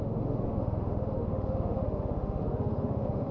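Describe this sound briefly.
Motorcycle engine running steadily while riding, mixed with wind noise on the microphone.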